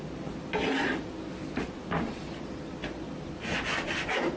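Kitchen knife slicing round scad (galunggong) fillets on a plastic cutting board: about five separate cutting strokes, each blade stroke scraping and knocking on the board, the loudest near the end.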